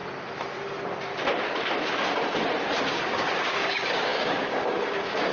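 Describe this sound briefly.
Hitachi 210 excavator running while its bucket dumps demolition rubble into a steel tipper truck body.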